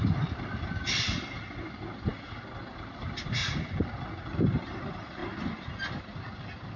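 Hyundai 5-ton dump truck's diesel engine running as the loaded truck drives slowly over rough dirt, with low thumps from the body and a short hiss of air about a second in.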